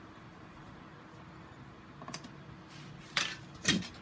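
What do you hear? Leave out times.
Plastic knocks and clicks as a plastic grid mounting board is handled and shifted on a plastic crate. The knocks are scattered.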